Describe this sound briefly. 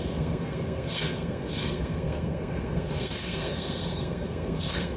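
A child performing a taekwondo pattern: a string of short, sharp sounds, about a dozen at uneven spacing.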